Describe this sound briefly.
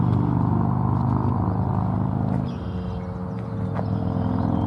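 A motor vehicle's engine running steadily, its hum swelling and easing, with a few faint short high chirps at intervals.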